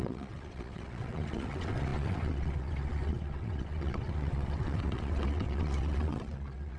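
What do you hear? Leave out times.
Pickup truck driving on a gravel road: continuous road noise scattered with short knocks from stones and gravel.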